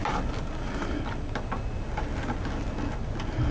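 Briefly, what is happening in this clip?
Plastic deco mesh being pulled and scrunched through a wire wreath frame: light rustling with irregular small crackles and clicks, a few sharper ones.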